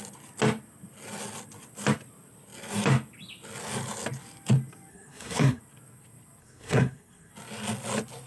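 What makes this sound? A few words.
knife cutting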